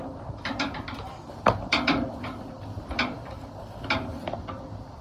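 Footsteps on a wooden ship's deck: irregular sharp clicks and knocks, the loudest a little under two seconds in.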